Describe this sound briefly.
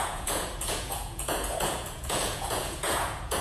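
Table tennis ball being hit back and forth in a practice rally: a continuous run of sharp, quick clicks as the ball strikes the bats and bounces on the table.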